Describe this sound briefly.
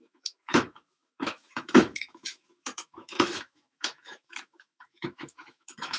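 Hands working at the tough factory seal of a cardboard mini-helmet box: a run of irregular crackles, scrapes and knocks as the wrap and box are handled and picked at, with a few louder thumps against the cardboard.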